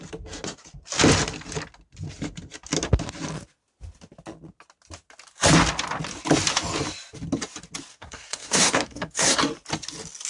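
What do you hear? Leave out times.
Hands handling a cardboard LEGO set box: irregular rubbing, scraping and knocks against the cardboard, broken by short silent gaps.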